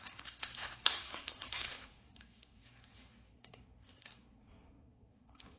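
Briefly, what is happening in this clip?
Foil wrapper of a Pokémon trading-card booster pack crinkling and tearing, with the cards handled. It comes in several separate bursts with quieter stretches between them.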